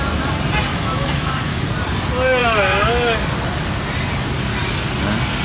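Steady low rumble of road traffic. About two seconds in there is a brief wavering voice that rises and falls.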